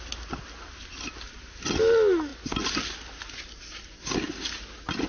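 Scattered knocks and scrapes of a long-handled digging tool working dry soil and roots. About one and a half seconds in, a toddler lets out a short, high vocal sound that falls in pitch; it is the loudest thing here.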